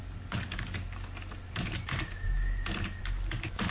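Computer keyboard being typed on: a handful of separate keystrokes, spaced irregularly.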